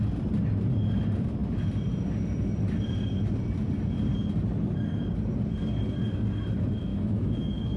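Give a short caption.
Older MBTA Red Line subway car running, heard from inside the car: a loud, steady low rumble of wheels and motors.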